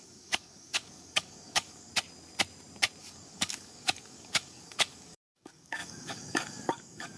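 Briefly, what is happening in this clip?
Wooden pestle pounding chilies, garlic and salt in a wooden mortar.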